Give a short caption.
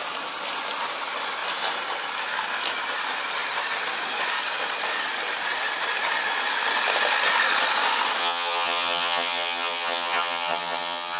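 LEGO tram running on plastic LEGO track, driven by a Power Functions M-motor: a steady whirring hiss with a light wheel rattle that swells and fades as it goes round the loop.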